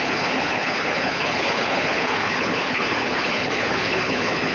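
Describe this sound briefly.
Dishwasher tablet packing machine running: a steady mechanical clatter and hiss from its conveyors and wrapping section, with a few sharper clicks here and there.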